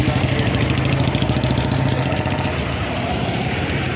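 A motor vehicle engine idling steadily with a fast, even pulse, its level easing a little toward the end.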